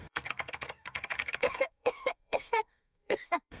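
A woman sick with COVID coughing in a string of short coughs, with a brief throaty sound among them.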